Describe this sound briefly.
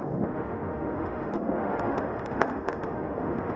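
Steady rush of wind on a helmet-mounted camera's microphone and skis running through deep powder snow. A few sharp knocks cut through.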